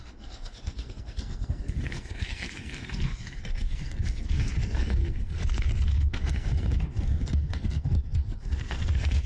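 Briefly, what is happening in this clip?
Gloved hands rubbing and flicking rapidly right at a foam-covered microphone: a fast, continuous rustle of glove material over a steady run of low thumps as the hands brush the mic.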